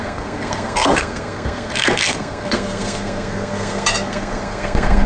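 Kitchen knife cutting green pepper on a wooden cutting board, a few separate strokes about a second apart. Then a light clatter as the pieces go into a white enamel tray, and a low thump near the end.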